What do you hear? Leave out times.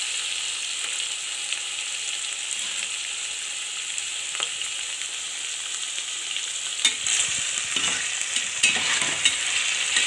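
Chopped beans, carrots and potato sizzling in hot oil in an aluminium pressure cooker while being stirred with a spatula. The steady frying hiss is broken by scattered sharp scrapes and knocks of the spatula against the pot.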